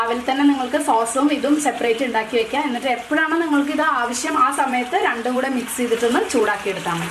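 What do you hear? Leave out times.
A woman talking over a low sizzle of sauce cooking in a frying pan as it is stirred.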